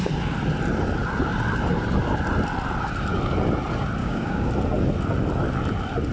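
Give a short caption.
Wind rushing over a phone microphone while riding a bicycle, with tyre noise on the road and several swells as traffic passes alongside.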